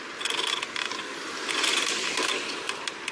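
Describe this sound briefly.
Irregular rattling and clicking from a bicycle-mounted camera and its bike as it rolls along the road, over a steady hiss of road and wind noise.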